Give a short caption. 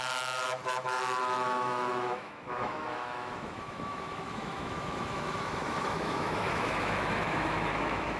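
Trucks' air horns sounding in several blasts.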